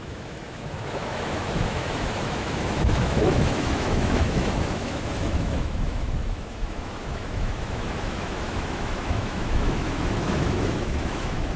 This is a bad recording of a magnificent sound that is caused by the tide pushing into an enclosed space under a large rock creating a thunder sound, using a Zoom H4n. Apologies for handling noise/quality hope to return with a better recording sometime as it was a tricky spot!